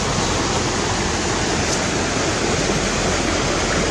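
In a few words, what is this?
background noise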